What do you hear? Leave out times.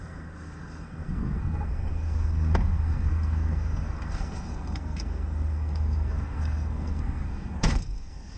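Camper van cab door being handled: several sharp clicks and knocks from the outside handle and latch.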